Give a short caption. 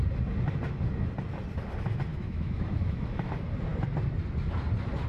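Container wagons of a freight train rolling past on the rails: a steady low rumble with many short clicks of wheels over rail joints.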